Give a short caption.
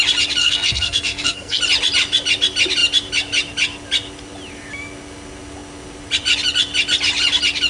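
Wild birds calling at a waterhole.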